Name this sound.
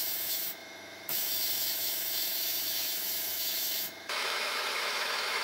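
sandblaster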